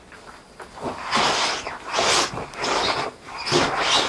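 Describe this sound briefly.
Shiny yellow April Rain bib rain trousers swishing and rustling as the legs brush together with each walking step, along with rubber boots stepping on concrete.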